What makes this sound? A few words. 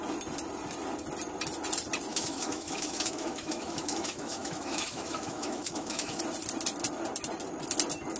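clicks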